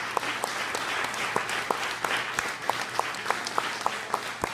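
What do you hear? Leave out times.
Theatre audience applauding steadily at a curtain call, with sharp nearby claps standing out from the crowd's applause.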